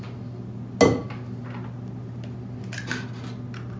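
An egg struck sharply once against the rim of a glass mixing bowl about a second in, the glass ringing briefly. A few faint clicks of the shell being pried open follow near the end.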